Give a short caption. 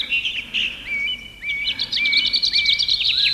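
Jungle ambience: small birds chirping in short, repeated rising calls, quiet and layered.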